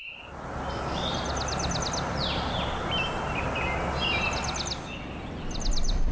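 Birds singing in the forest at dawn: repeated quick trills and short falling whistled notes, several times over, above a steady background hum that matches the distant road traffic heard from the campground. A louder low rumble comes in about five and a half seconds in.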